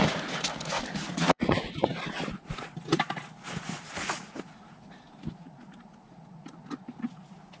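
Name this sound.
footsteps in snow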